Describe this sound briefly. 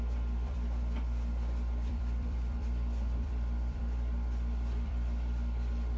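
Steady low hum of room tone, with a few faint clicks scattered through it.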